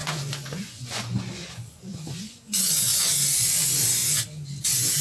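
An aerosol can of acid etch primer spraying onto bare metal in two bursts. The first is a steady hiss of about a second and a half, starting a little before halfway; the second is shorter, near the end.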